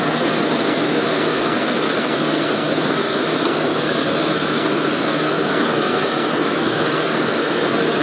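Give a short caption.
New Holland TC5.30 combine harvester running at close range while harvesting rice: a steady, loud engine and threshing-machinery noise.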